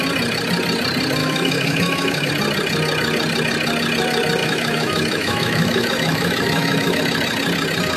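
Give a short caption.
Land Rover Discovery 2 Td5 five-cylinder turbodiesel engine idling steadily, freshly restarted after its fuel pressure regulator was rebuilt, while it is checked for diesel leaks.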